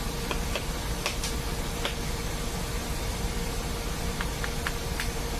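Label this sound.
machinery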